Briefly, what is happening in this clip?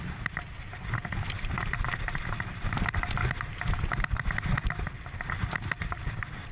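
Mountain bike ridden fast down a rough dirt singletrack: a constant stream of rattling and knocking as the bike and rider bounce over the trail, over a low wind rumble on the microphone.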